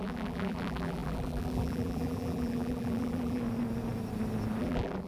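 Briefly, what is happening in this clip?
3DR Solo quadcopter's motors and propellers whirring, heard up close from the camera on the drone.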